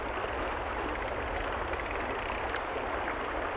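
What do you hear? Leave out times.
Fast, turbulent river water rushing steadily through a rocky pool.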